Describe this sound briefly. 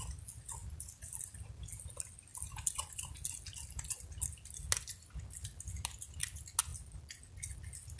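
Raccoons chewing and crunching dry food, faint, with many small sharp crunches and clicks scattered throughout.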